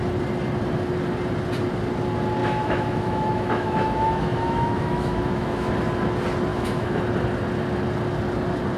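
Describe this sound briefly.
Inside a Toyohashi Railway 780-series tram running along its street track: a steady rumble of wheels and running gear with a constant low hum. A faint whine drifts in pitch a few times, and there are scattered clicks.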